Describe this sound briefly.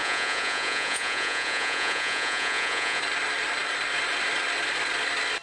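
Milling machine running with a Tapmatic 30X reversing tapping head, a steady mechanical whir with a gear whine, as a form tap threads into stainless steel and backs out.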